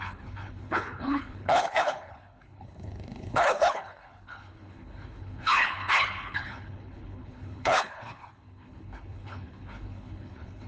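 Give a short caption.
American Bully dog barking: about ten short barks, mostly in quick pairs.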